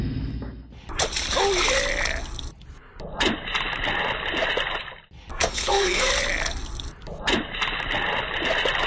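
Wet splattering and squelching as a toy truck's tyres crush and churn through soft jelly and cake. The same stretch of sound plays twice.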